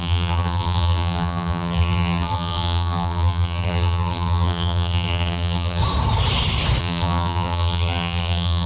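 Insects droning steadily in a high-pitched tone, with soft swells rising and falling about every second and a half and a few faint chirps, over a low rumble.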